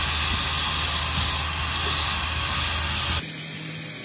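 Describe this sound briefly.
Handheld angle grinder with an abrasive disc grinding the rusty metal of a pair of pliers, a steady hissing grind.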